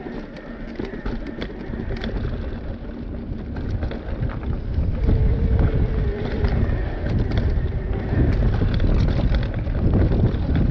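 Mountain bike rolling fast down a rocky gravel singletrack: tyres crunching over loose stones, with frequent clicks and rattles from the bike. Wind rumbles on the camera microphone and grows louder about four seconds in.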